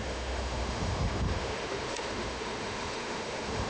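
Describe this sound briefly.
Steady rush of water running over rocks in a shallow stream.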